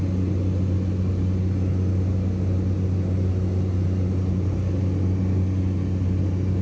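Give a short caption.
Steady loud drone of a small high-wing propeller plane's engine and propeller in cruise, heard inside the cabin as a deep, even hum with rushing air noise.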